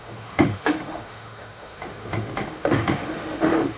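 Wooden spatula stirring potato curry in a cooking pan: irregular soft clicks and knocks as the spoon hits the pan, with a faint wet stirring between them.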